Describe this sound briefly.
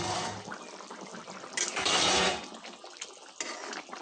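Thin chicken and potato curry simmering in an open metal pan while a metal spatula stirs it, with sharp clinks and scrapes of spatula against pan.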